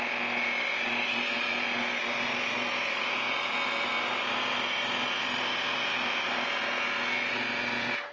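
Handheld electric polisher with a blue foam pad running steadily as it buffs rubbing compound into a lacquered wood vase, then switched off abruptly near the end, leaving a fainter steady hum.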